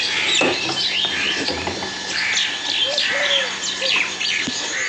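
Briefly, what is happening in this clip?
Many birds chirping and calling, with occasional sharp clinks of steel utensils being washed and handled.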